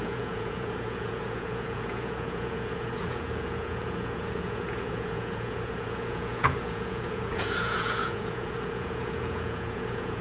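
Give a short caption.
A steady machine hum, like a fan or small motor running, with two sharp clicks and a couple of brief soft hisses.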